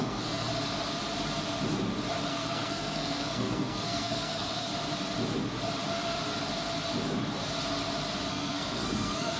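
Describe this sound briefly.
Wide-format inkjet printer running a print job, its print-head carriage sweeping back and forth across the banner with a steady hiss and hum.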